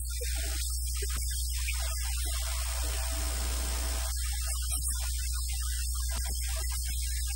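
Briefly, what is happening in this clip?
Steady low electrical mains hum with a faint high hiss, unchanging throughout.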